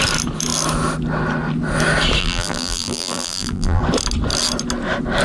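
Shimano Stradic 3000 spinning reel being cranked while playing a hooked fish, its gears whirring with an uneven run of clicks.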